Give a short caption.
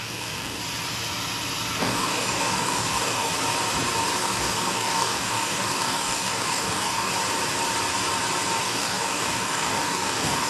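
Band sawmill running with a steady mechanical hiss and a faint whine, while a log is set on its carriage.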